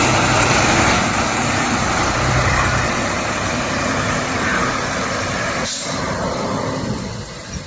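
Sinotruk Howo 375 tipper truck's diesel engine running as the truck drives off, loudest in the first second and fading as it pulls away.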